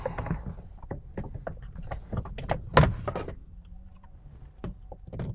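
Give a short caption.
Plastic steering column shroud halves of a Saab 9-5 being pulled apart by hand: a run of irregular plastic clicks, knocks and rattles.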